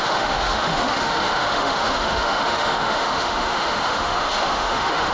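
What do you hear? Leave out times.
Steady rush of sea surf around a kayak paddling through breaking waves, mixed with wind noise on the microphone.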